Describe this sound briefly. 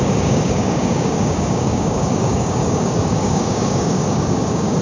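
Heavy storm surf breaking over offshore rocks and washing up a sand beach: a steady, unbroken roar, with low wind rumble on the microphone.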